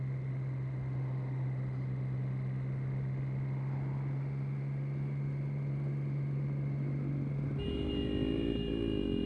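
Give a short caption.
Motorcycle engine running steadily at cruising speed, heard from on the bike.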